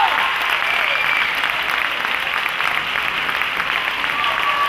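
Audience applauding steadily, with a few voices calling out over the clapping near the start, about a second in, and near the end.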